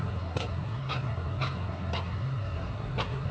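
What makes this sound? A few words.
knocking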